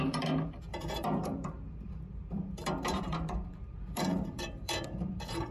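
A spanner clicking and clinking on the nuts of a Ferguson TD20 tractor's governor linkage as they are adjusted: irregular sharp metallic clicks, the loudest about four seconds in and again near five seconds.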